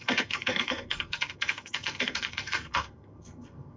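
Typing on a computer keyboard: a quick run of keystrokes entering a web search, stopping about three seconds in.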